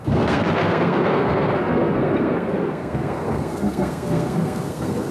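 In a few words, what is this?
thunder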